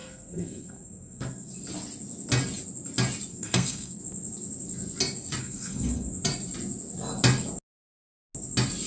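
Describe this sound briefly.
Steel spoon clinking and scraping against steel plates and bowls as rice is served, many separate clinks. A steady high-pitched whine runs under it.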